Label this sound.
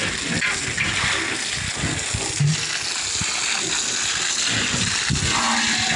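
hose water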